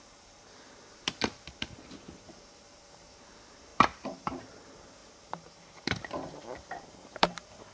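Scattered sharp knocks and snaps of wood, irregularly spaced, the loudest pair near the end.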